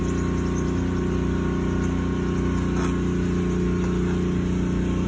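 A steady, unchanging low mechanical hum made of several stacked tones, with a faint tick about two and a half seconds in.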